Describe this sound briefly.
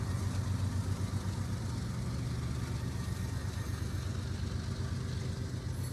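A CSX freight train passing close, led by GE ES40DC and CM44AH diesel locomotives whose engines run loud and deep.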